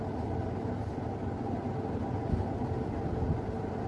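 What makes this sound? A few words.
machine hum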